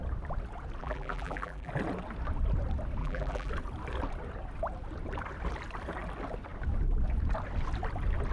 Stora Le, Årjäng, Sweden - Canoeing on a swedish lake, Midsommar
Canoeing around midsommar on a swedish lake, Olympus LS-14